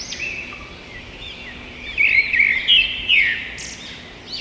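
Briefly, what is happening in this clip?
Small birds chirping and twittering throughout.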